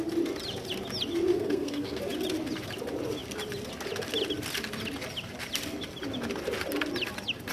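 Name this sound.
chicks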